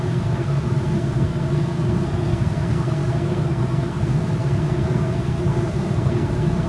workum: marina - the city, the country & me: mic in metal box trolley
wind blown reed, mic in a metal box trolley
the city, the country & me: june 28, 2013